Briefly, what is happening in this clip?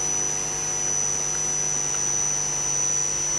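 Steady electrical mains hum in the chamber's microphone feed: several fixed tones, including a low buzz and a thin high whine, over faint room tone, with no change throughout.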